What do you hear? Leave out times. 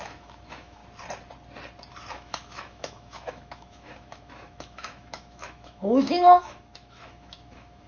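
A person chewing a crisp snack close to the microphone.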